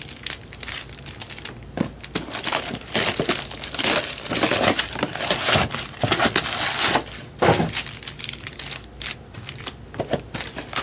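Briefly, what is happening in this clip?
Plastic shrink wrap being torn off sealed trading card boxes and crumpled by hand: irregular crinkling and tearing with sharp crackles.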